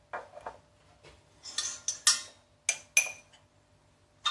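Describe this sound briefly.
Fried potato chunks tipped from a frying pan into a stainless steel colander lined with paper towel: a run of sharp metal clinks and knocks.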